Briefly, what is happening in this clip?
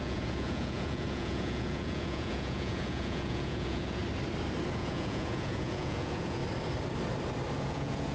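Cessna 172's piston engine and propeller running steadily in flight, heard from inside the cabin.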